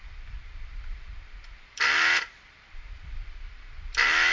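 Hakko 808 desoldering gun's built-in vacuum pump switching on in two short buzzing bursts of about half a second, one about two seconds in and one near the end. Each burst sucks the molten solder off one pin joint of a 20-pin IC.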